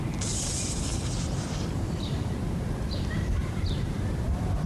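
A man's breath on a cigarette close to the microphone: a breathy rush of about a second and a half near the start, followed by faint, scattered bird chirps.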